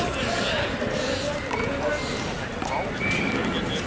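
Voices talking at a distance over a steady outdoor city rumble. A little before halfway through there is a single sharp knock: a rubber handball bouncing once on the concrete court.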